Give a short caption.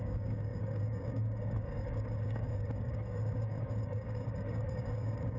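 Steady, loud rumble of a bicycle rolling along a paved street, picked up through a GoPro Hero 2 clamped to the handlebars: road and tyre vibration carried into the camera.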